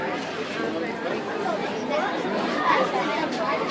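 Background chatter of many people talking at once, no single voice standing out.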